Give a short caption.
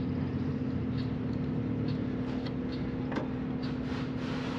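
Hand tool working at the hub of an RV rooftop air conditioner's condenser fan blade to loosen it on the motor shaft: scattered light metal clicks.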